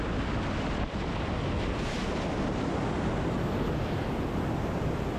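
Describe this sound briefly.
Loud, steady rush of whitewater rapids heard from a kayak, with wind buffeting the camera microphone.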